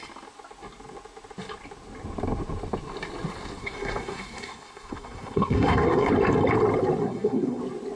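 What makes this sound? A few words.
water bubbles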